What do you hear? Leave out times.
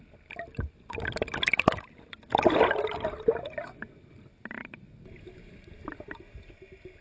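Water gurgling and sloshing around an underwater camera, broken by several louder rushing bursts.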